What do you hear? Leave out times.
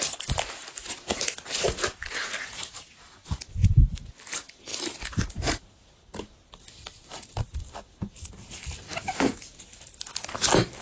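Hands squishing and stretching glossy slime: sticky, irregular crackling pops as the slime pulls apart.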